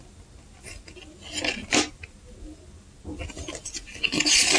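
Paper rustling as a folded instruction leaflet and a small card are handled and turned over, with one sharp click about two seconds in and denser rustling in the second half.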